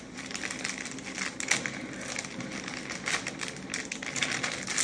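Black foil blind bag crinkling and crackling irregularly as it is handled and pulled open by hand.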